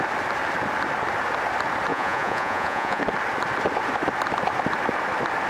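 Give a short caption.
Steady, loud rushing noise with a fine crackle: wind and road noise of a moving car.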